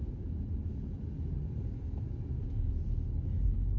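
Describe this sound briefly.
Car driving on a village road, heard inside the cabin: a steady low rumble of engine and tyre noise.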